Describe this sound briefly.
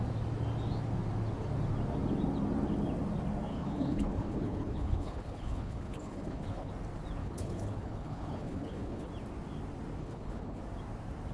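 Cat lapping water from a birdbath, with faint irregular ticks, while small birds chirp and a dove coos in the background.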